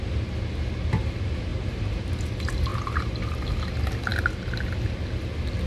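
Water poured from a saucepan into the stainless-steel water reservoir of a Kflow portable electric coffee maker, a steady pour.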